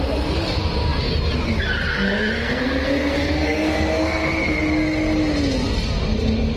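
A car engine revving up and back down while its tyres squeal.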